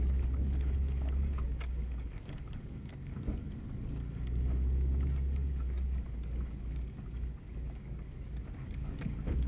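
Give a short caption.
Car driving on a dirt forest road, heard from inside the cabin: a low engine and tyre rumble that swells and eases, with gravel ticking and pinging against the underbody.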